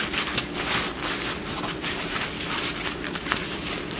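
Foam packing wrap rustling and crinkling as it is unrolled by hand, a run of irregular soft crackles.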